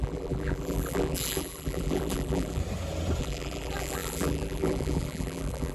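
Southern Class 313 electric multiple unit moving past close by: a loud rumble of wheels on rail, with several sharp clacks as the wheels cross rail joints.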